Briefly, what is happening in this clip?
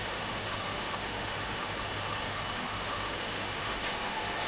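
Panasonic 6.4 kW split-system air conditioner running steadily in cooling mode just after start-up: an even hum with the rush of its fans.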